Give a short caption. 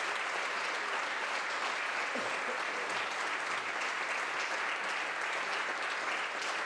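Large theatre audience applauding, a dense, steady clapping that keeps on without a break.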